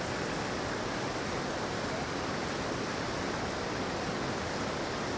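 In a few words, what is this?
river rapids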